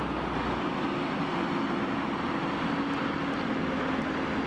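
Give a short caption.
Crane truck running with its knuckle-boom crane being worked.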